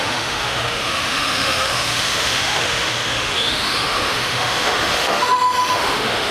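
Several electric RC race cars running on an indoor carpet track: high motor whines rising and falling as they accelerate and brake, over a steady hiss, with a short beep about five and a half seconds in.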